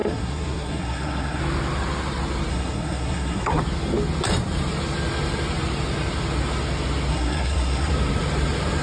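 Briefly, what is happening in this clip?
Box-body Chevrolet Caprice engine idling steadily.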